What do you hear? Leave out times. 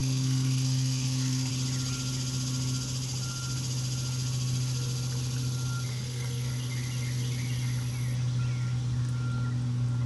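Woodland ambience: a steady low hum under many short chirping animal calls.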